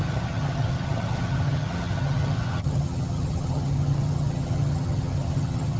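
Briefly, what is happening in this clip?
Diesel engine of a fire engine idling, a steady deep hum.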